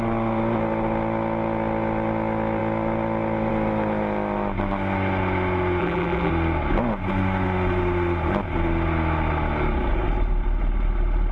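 Supermoto motorcycle engine heard from the bike, winding down as it slows, its pitch falling steadily with a few short breaks for gear changes. About ten seconds in it settles to a low, rough idle as the bike rolls slowly.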